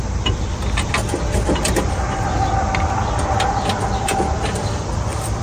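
Scattered light clicks and knocks as hands pull at the plastic fan shroud, hoses and core support of a Jeep Cherokee XJ engine bay, with a faint steady whine in the middle.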